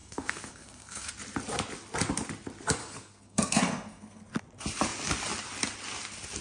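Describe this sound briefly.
Scissors snipping through packing tape and bubble wrap, with the plastic wrap crinkling and rustling as the parcel is handled.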